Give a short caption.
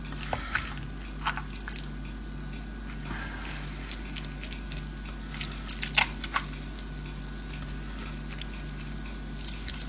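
Soft, wet squishes and light clicks of a spoon scooping steak and red wine pie filling from a plastic tub and packing it into a pastry case.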